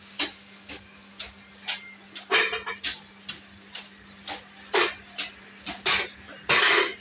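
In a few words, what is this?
compressor shell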